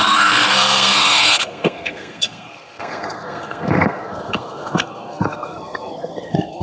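A cordless Dremel rotary tool fitted with a socket runs for about a second and a half, spinning the fastener at the hub of an electric motor's cooling fan. Then come light metal clicks and knocks as the fan hub and tools are handled.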